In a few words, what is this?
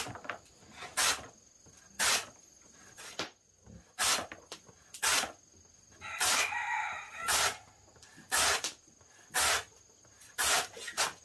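machete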